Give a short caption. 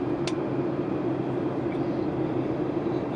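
Steady cabin noise inside a Boeing 737-800: the CFM56-7B engines and airflow make a constant rushing drone with a strong low hum.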